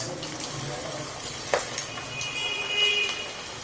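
A mutton meatball deep frying in hot oil, sizzling and crackling, with a light click a little before halfway and a brief high tone about three seconds in. The vigorous bubbling is the sign that the oil is properly hot, so the ball will hold together and not break apart.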